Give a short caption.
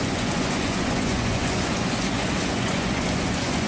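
Steady rain falling on a flooded pavement and its standing water, a continuous even hiss. A few sharp ticks stand out.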